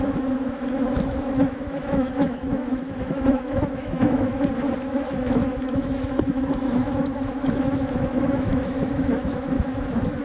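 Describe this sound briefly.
Many Africanized honeybees buzzing around an open hive as it is worked, a dense, steady hum.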